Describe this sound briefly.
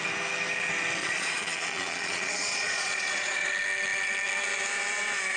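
26cc two-stroke petrol engine of a radio-controlled model power boat running at high speed, with a steady high-pitched buzz.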